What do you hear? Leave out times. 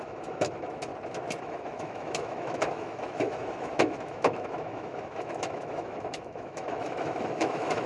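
Hail and rain pelting a pickup truck, heard from inside the cab: a steady rain hiss with many sharp, irregular clacks of hailstones striking the glass and body.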